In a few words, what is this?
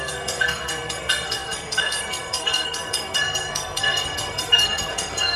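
train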